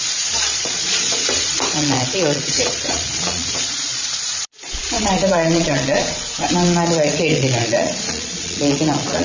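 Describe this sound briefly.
A spatula stirring and scraping potato-onion masala around a black kadai, the strokes coming irregularly over a light frying sizzle.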